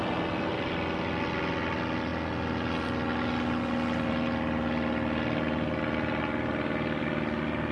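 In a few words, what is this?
drone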